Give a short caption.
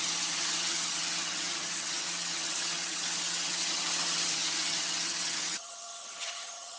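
Parkside PHD 170 C2 pressure washer running, its motor and pump humming under a loud hiss of water jetting from the Vario nozzle onto concrete.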